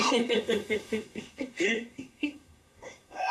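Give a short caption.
Baby shrieking with delight in a rising squeal.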